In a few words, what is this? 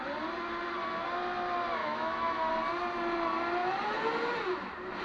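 drill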